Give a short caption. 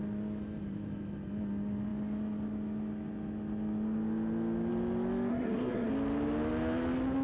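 Sport motorcycle engine running at highway speed, with wind noise from the rider's helmet mic.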